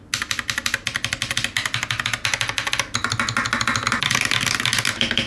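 Fast, continuous typing on a mechanical keyboard fitted with stock, unlubed Akko Lavender Purple tactile switches (50 g tactile force), starting a moment in.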